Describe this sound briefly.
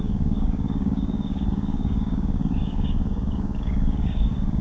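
Steady low rumble of outdoor background noise at a nest.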